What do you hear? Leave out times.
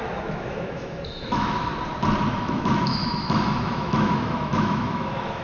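Racquetball smacking off racquets, walls and floor during a doubles rally, each hit sharp and echoing in the enclosed court. Brief high sneaker squeaks on the hardwood floor come in between the hits.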